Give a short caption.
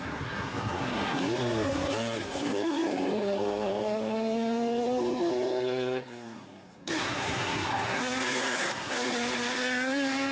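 Rally cars driven flat out past the roadside in four separate passes, edited together. Each engine note climbs in pitch and drops back with the gear changes. The first is a Lancia Stratos's V6 and the last a Porsche 911's flat-six.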